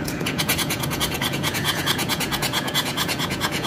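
Metal coin scraping the coating off a scratch-off lottery ticket: faint, quick repeated back-and-forth strokes.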